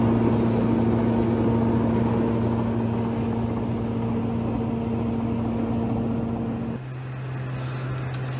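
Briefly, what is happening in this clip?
A sawmill machine with a circular saw blade and spiked feed rollers running with a steady hum.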